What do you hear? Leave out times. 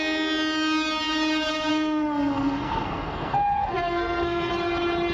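Indian Railways WAP-4 electric locomotive sounding its horn in long blasts as it runs through at speed.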